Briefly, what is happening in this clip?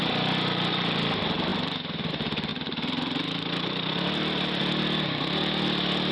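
Kawasaki KFX450R quad's freshly rebuilt single-cylinder four-stroke engine running while riding, the revs rising and falling.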